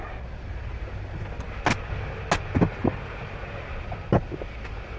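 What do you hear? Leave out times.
Pneumatic brad nailer firing nails into thin wooden slats: a dozen or so sharp shots, irregularly spaced, some in quick pairs.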